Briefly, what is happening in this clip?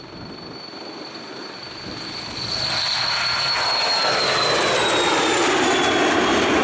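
Cessna Citation XLS business jet taking off, with its twin Pratt & Whitney Canada PW545 turbofans at takeoff power. A high turbine whine grows louder as the jet rolls toward the microphone.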